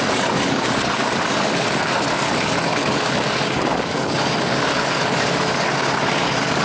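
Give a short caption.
English Electric Class 40 diesel locomotive D306 working hard on an incline, heard from an open window of a coach behind it.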